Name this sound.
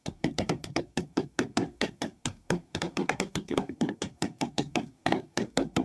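clay patting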